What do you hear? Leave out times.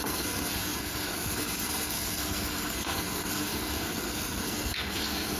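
Sliced onions sizzling steadily in hot oil in a nonstick kadai as they soften.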